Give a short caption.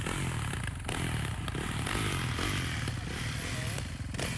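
Dirt bike engines running close by, their pitch rising and falling as they rev.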